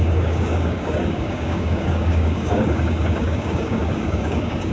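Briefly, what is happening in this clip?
Steady engine drone and road rumble heard inside the cabin of a moving bus, with a constant low hum.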